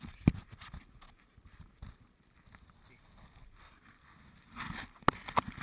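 Scuffing and rustling of a person crawling through a narrow rock passage, with sharp knocks of gear or body against the rock about half a second in and twice near the end.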